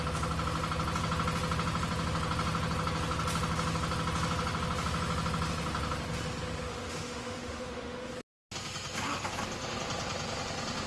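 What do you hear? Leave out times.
Single-cylinder, fan-cooled KOOP 192 diesel engine of a 1-ton mini excavator running steadily.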